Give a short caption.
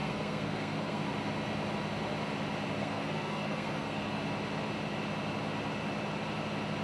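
Fire engine's pump running steadily with its engine drone and hiss while pumping out floodwater through the hoses.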